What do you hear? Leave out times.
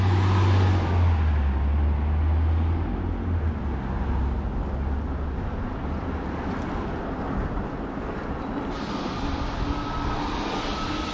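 Road traffic heard from a moving e-bike.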